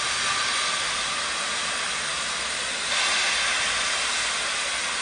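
Baldwin-built SNCF 141 R 'Mikado' steam locomotive standing with steam hissing steadily; the hiss grows louder about three seconds in.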